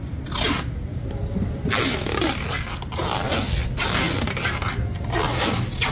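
Clear packing tape pulled off its roll in several rasping pulls and pressed onto cardboard boxes to seal them.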